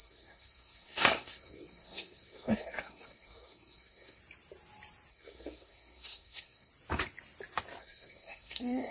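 Steady high-pitched insect chirring, crickets by the look of it, with a few sharp clicks scattered through it.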